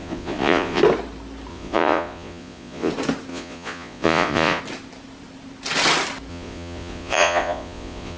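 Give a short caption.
IKEA SAMLA clear plastic storage box and lid being handled while small glass jars are set down inside it.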